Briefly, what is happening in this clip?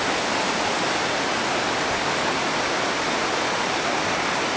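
Steady rushing of water, an even hiss that neither rises nor falls.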